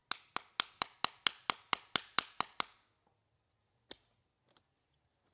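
A quick run of about a dozen sharp, evenly spaced clicks, about four a second, from the Taipan Veteran 2 air rifle's parts being worked by hand during reassembly, then a single click a little later.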